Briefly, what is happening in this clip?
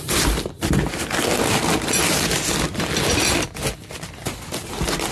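Crumpled kraft packing paper rustling and crinkling, along with plastic bags of hardware, as hands dig through a cardboard parts box.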